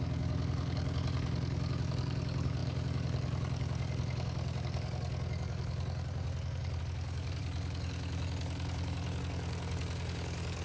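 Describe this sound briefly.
1951 Ford 8N tractor's four-cylinder flathead engine idling steadily.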